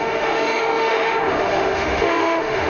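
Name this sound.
train horn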